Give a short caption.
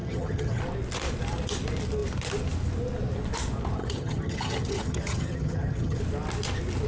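Plastic shrink-wrap being torn off a sealed trading-card box and crinkled, with sharp clicks of the cardboard box and cards being handled.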